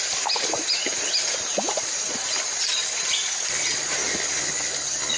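A bird chirping over and over, short high falling calls about three a second at first and then more sparsely, with a few soft knocks. A faint low hum joins near the end.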